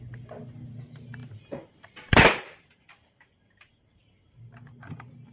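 One shot from a homemade PVC toy gun fired by burning denatured-alcohol vapour: a single sharp bang about two seconds in, dying away within half a second. A low steady hum runs underneath before and after the shot.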